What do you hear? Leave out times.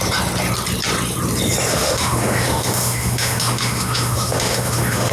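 Pomeranians' claws clicking faintly and irregularly on a hardwood floor, with a dog panting, over a steady low hum.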